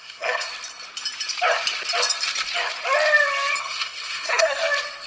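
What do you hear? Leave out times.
Beagles baying.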